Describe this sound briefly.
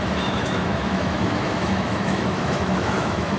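Freight train of covered hoppers and tank cars rolling past: a steady rumble of steel wheels on rail with scattered clicking over the rail joints. There are a few brief, faint high squeals from the wheels.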